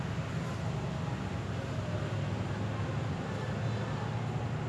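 A steady low rumble and hiss of background noise with no clear events.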